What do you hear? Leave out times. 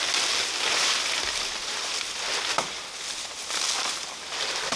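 Dry banana leaves and leaf sheaths crackling and rustling as they are pulled and torn from a banana plant.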